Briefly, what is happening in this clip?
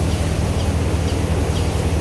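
Milking parlour machinery running with a steady low hum.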